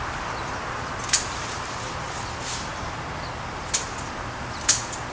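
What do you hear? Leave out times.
Branches snapping or being cut off a hedge.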